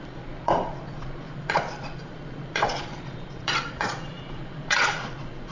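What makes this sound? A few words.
mixing bowl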